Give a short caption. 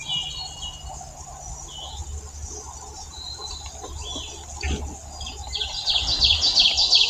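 Woodland songbirds calling.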